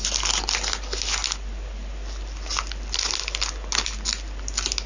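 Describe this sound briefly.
Plastic candy-bar wrappers of Milky Way and Snickers bars crinkling and crackling as hands squeeze and turn them, in bursts with a few short lulls.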